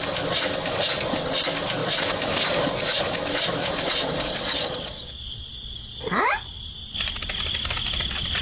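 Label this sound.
model engine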